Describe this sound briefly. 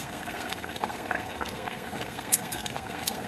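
Pot of coconut-milk broth boiling on a gas burner.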